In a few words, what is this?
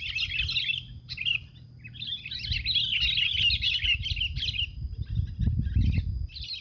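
bulbul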